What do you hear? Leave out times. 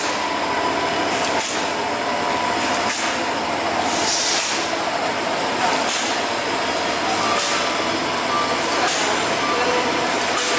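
Plastic bag-making machine running steadily.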